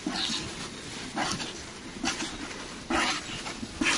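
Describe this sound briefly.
Cow being hand-milked.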